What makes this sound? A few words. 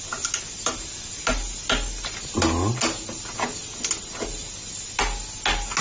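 torque wrench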